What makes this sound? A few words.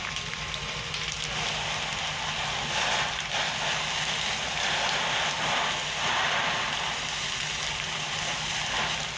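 fire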